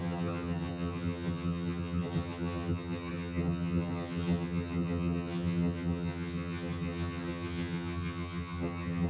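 Motorboat engine running steadily, heard from on board while under way.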